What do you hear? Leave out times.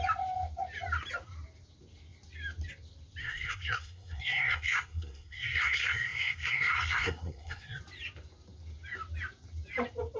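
Chickens clucking and calling on and off in short bouts, some calls low and others higher and busier.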